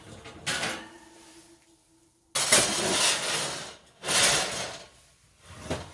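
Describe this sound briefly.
Oven door and pizza pan being handled.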